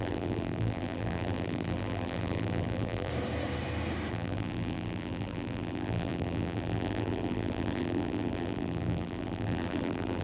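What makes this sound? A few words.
van engine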